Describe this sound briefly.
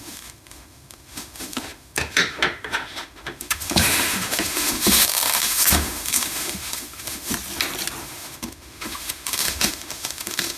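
Cardboard packaging and plastic foam wrap being handled and pulled apart.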